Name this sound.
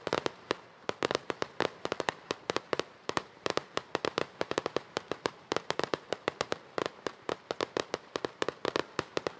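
fireworks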